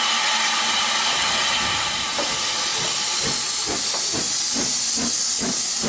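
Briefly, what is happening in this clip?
Southern Railway S15 steam locomotive No. 847 arriving: a steady hiss of escaping steam for most of the time.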